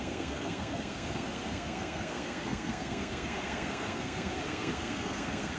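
Ocean surf breaking offshore and washing up onto a sandy beach: a steady, even rush of noise.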